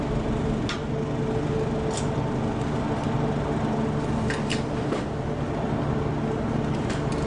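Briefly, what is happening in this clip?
A steady machine hum with an even low drone, broken by a few light clicks.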